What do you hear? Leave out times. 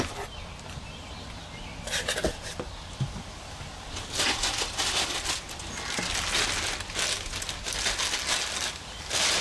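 Irregular rustling and crinkling handling noises as a length of plastic PEX-A tubing is moved and drawn through the hand.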